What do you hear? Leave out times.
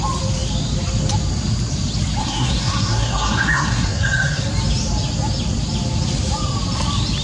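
Birds singing.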